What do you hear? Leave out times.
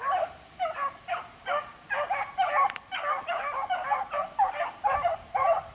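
Several beagles baying on a rabbit trail.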